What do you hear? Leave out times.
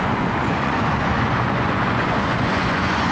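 Loud, steady road traffic noise.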